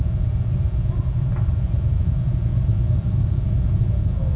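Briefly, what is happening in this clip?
Steady low rumble of wind buffeting an outdoor camera microphone.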